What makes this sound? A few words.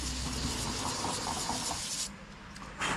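sandpaper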